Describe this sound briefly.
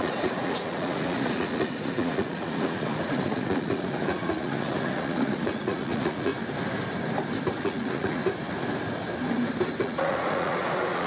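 Passenger train hauled by an electric locomotive approaching and running past, its wheels clattering rhythmically over the rail joints, growing steadily louder as it nears.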